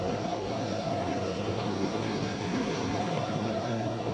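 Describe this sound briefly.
Steady cockpit noise of an A-10 in flight, heard from inside the cockpit: its twin General Electric TF34 turbofans and the airflow make a constant loud noise.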